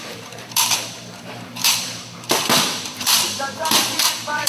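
A dog barking sharply and repeatedly, about nine barks with a short echo, coming closer together toward the end.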